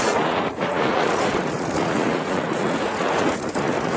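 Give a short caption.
Wind rushing over the microphone on an open boat on choppy water, a steady loud noise with a few short dips.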